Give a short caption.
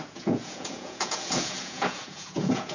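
Irregular rustling and soft knocks of garments being pulled onto a torso mannequin and handled on it.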